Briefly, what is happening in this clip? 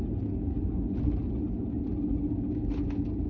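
Cabin noise of a jet airliner rolling out on the runway after landing: a steady low rumble from the wheels and engines.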